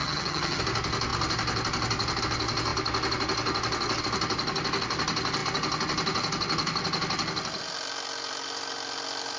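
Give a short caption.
Milling machine spindle running a single-point fly cutter with a high-speed-steel bit through a facing cut on a steel bar, the interrupted cut giving a fast, dense knocking chatter.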